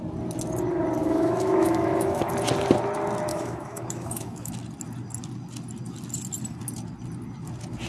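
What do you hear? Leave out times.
Dog collar tags and metal leash clips jingling lightly in small irregular clinks as leashed dogs sniff around.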